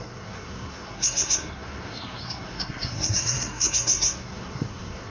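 Gouldian finches chirping: quick runs of short, high notes start about a second in and stop a little after four seconds. Under them runs the steady noise of a fan.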